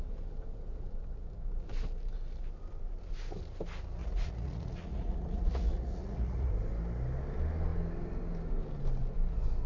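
Cabin noise of a 2009 Jeep Wrangler's 2.8 CRD four-cylinder turbodiesel on the move: a steady low engine and road rumble. A few light clicks and knocks come through it, and in the second half the engine note steps up and down as the manual gearbox is shifted.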